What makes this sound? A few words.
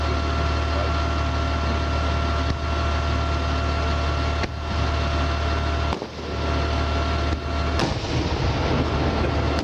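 fireworks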